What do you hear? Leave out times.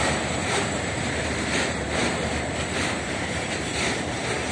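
Freight train of tank wagons passing.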